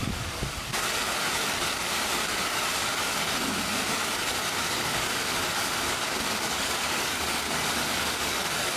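Steady rush of falling water in a rocky gorge, which cuts in suddenly about a second in. Before that there are only light rustling and soft low thumps.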